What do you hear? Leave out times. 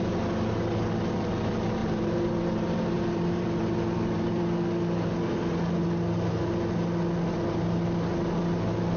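Helio Courier's geared six-cylinder Lycoming GO-480 engine and propeller heard from inside the cockpit.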